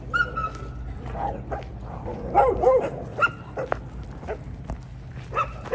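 Stray dogs barking, yelping and whining in a territorial scuffle, as the pack sets on a newcomer. The short, sharp cries come in clusters, loudest about two and a half to three seconds in.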